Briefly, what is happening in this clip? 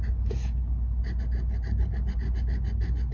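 Rapid, regular scraping strokes of a scratcher tool rubbing the coating off a scratch-off lottery ticket, with a few short pauses, over a low steady hum.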